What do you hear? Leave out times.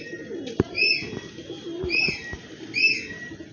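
Domestic pigeons cooing steadily while they feed.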